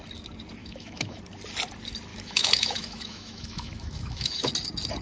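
Water splashing and sloshing as a hooked fish is scooped into a landing net beside a boat hull, over a low wind rumble on the microphone. The loudest burst of splashing comes about two and a half seconds in, and a smaller one comes near the end.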